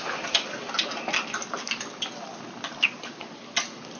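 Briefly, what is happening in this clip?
Close mouth sounds of eating fried chicken wings: chewing, lip-smacking and fingers pulling at the meat, heard as a run of small, irregular wet clicks and smacks.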